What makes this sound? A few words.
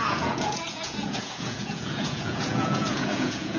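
dog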